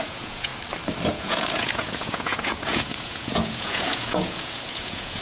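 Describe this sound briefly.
Naan dough sizzling on the grate of a charcoal grill over hot coals: a steady hiss with scattered pops and crackles.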